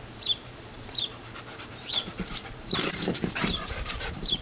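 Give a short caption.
A dog whines in short, high, repeated whimpers while pawing and nosing a rock around on concrete.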